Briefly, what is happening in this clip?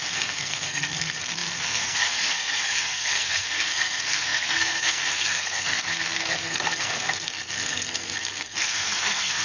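Coconut-rice batter sizzling in hot oil on a flat metal tawa, a steady hiss, with a steel spoon scraping and clinking against the griddle as the batter is pressed out thin.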